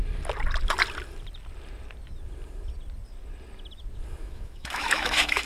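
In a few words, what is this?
water splash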